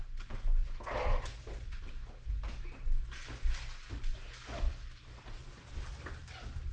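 A spoon stirring a thick maja blanca pudding mixture in a cooking pot, with repeated short scraping, squelching strokes against the pot.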